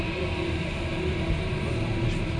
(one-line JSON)
{"title": "Luftseilbahn Wasserfallen nach Waldenburg Baselland", "date": "2011-06-12 16:12:00", "description": "Seilbahn Wasserfallen nach Waldenburg, Einstieg laufend", "latitude": "47.37", "longitude": "7.70", "altitude": "922", "timezone": "Europe/Zurich"}